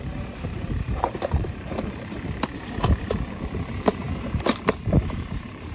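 Clear plastic tackle box being handled and its lid opened: a scattering of sharp plastic clicks and knocks, about nine of them, over a steady low rumble.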